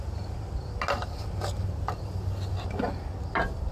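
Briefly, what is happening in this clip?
Insects chirping in a steady, regular rhythm over a low steady hum, with a few sharp clicks and knocks from handling a lawnmower's plastic fuel tank and a glass bottle.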